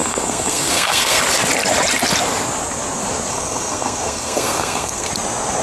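Water splashing and lapping around a small craft on the water, with a louder stretch of splashing about a second in and a few light clicks.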